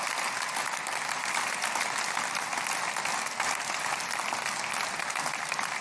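A large audience applauding, many hands clapping at once at a steady level.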